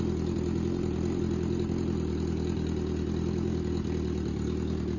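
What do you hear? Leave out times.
Turbocharged 2008 Suzuki GSX-R1000 inline-four engine idling steadily at about 1,300 rpm just after starting. It is still cold and in the ECU's warm-up phase, running on a standalone MaxxECU tuned for E85.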